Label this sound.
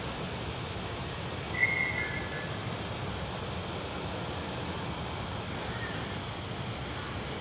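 ambience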